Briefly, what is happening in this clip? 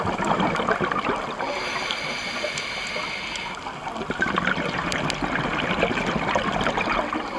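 Scuba regulator breathing heard underwater.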